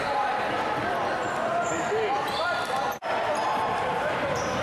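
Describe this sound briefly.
Basketball game on a hardwood gym court: the ball bouncing and players' shoes on the floor amid continuous voices of players and spectators calling out, all echoing in the large gym.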